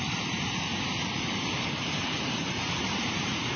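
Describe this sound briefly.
Muddy floodwater from a river in spate rushing steadily over the ground and across a road.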